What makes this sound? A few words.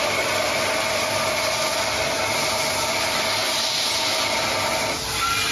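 CNC lathe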